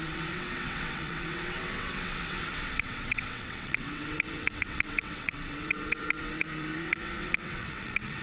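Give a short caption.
Snowmobile engine running while riding, its pitch rising and falling again and again as the throttle is worked, under a steady rush of wind noise. Clusters of sharp clicks come through in several runs.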